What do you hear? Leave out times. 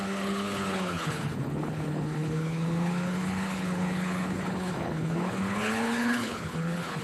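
Snowmobile engine running at speed along a trail, its pitch rising and falling again and again as the throttle is opened and eased off.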